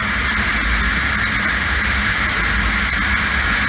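Kawasaki KLR650's single-cylinder engine running at a steady highway cruise, mixed with heavy wind rush and buffeting on the microphone.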